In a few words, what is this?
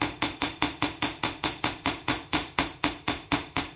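hammer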